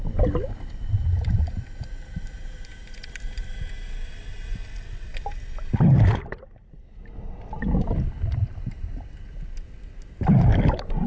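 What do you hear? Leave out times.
Underwater noise picked up by a camera in its waterproof housing as a diver swims: water gurgling and rushing past, with scattered clicks and a few louder surges.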